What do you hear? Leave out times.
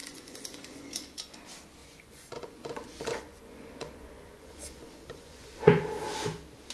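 Metal clacks of a Textima industrial sewing machine's presser-foot lifter mechanism being worked.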